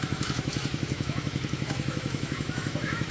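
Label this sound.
bamboo slats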